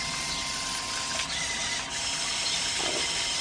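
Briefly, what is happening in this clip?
Small LEGO Technic electric motors and plastic gearing of a remote-controlled model excavator whirring as it drives on its tracks.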